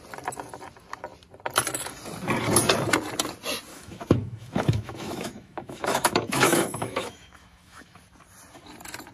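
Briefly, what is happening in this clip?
Steel trap chain, wire and a metal stake clinking and jangling against a metal pickup tailgate as wire is twisted to fasten a body-grip trap to the stake. The clinks come in irregular clusters, with louder bursts of handling.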